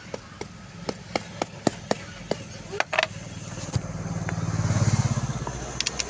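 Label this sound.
vehicle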